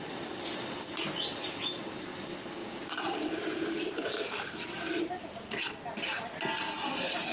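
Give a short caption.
Metal ladle stirring and scraping around a metal wok, with repeated sharp clinks of metal on metal over the steady sizzle of a bubbling brown sauce.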